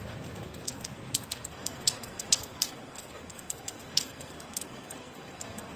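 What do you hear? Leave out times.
Thunderstorm: rain falling.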